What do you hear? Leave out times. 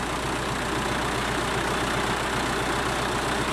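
Fiat 640 tractor's four-cylinder diesel engine running steadily under load, driving a 7-inch irrigation water pump, with water gushing from the pump's delivery pipe into a concrete tank.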